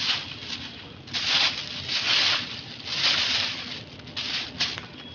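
Thin plastic bag of collected litter crinkling and rustling in repeated bursts, about one a second, as a hand handles it.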